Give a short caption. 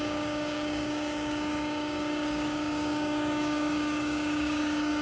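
Hydraulic pump motor of a vertical clothing baler running with a steady electric hum.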